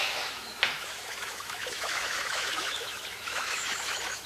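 Shallow water trickling and splashing, with small crackles throughout and one sharp click about a second in.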